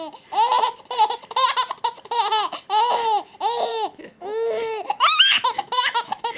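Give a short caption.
Young baby laughing in repeated bouts of short, high-pitched giggles, with brief pauses between bouts.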